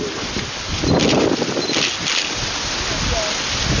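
Fresh figs poured from plastic buckets into plastic crates: a soft tumbling and rustling, loudest a little over a second in, with smaller pours around two seconds in.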